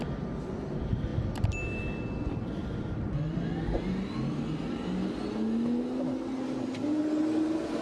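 Wind noise on the microphone with a few sharp clicks. Then, from about three seconds in, a helicopter's turbine engines spool up, a whine that rises steadily in pitch.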